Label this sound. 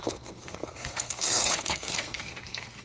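paper wrapping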